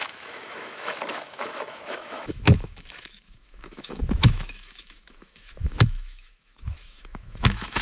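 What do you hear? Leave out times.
Snow shovel working a snow pile.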